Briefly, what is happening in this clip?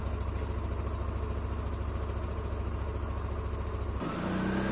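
Yamaha NMAX 155 scooter's single-cylinder engine starting at once and idling.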